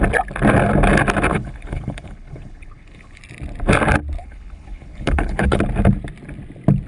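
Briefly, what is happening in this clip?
Muffled water turbulence and bubbling heard from a camera submerged in a stream.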